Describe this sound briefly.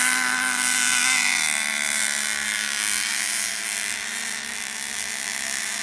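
Radio-controlled racing boats running laps at full throttle, a buzzing engine note that wavers in pitch.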